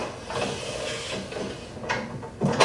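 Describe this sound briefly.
Rustling and knocking of objects being handled.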